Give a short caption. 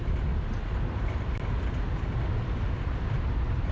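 City street traffic heard from a moving bicycle: a steady low rumble.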